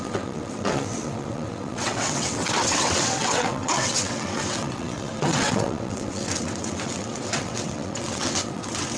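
Packaging being handled while unboxing a pair of car speakers: cardboard box and polystyrene foam insert rubbing and knocking, and plastic bags crinkling around the speakers. The loudest knock comes about five seconds in, over a faint steady hum.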